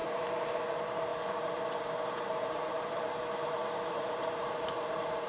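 Bench fume extractor's fan running with a steady hum that holds two tones over a soft airy noise, with a few faint clicks near the middle and end.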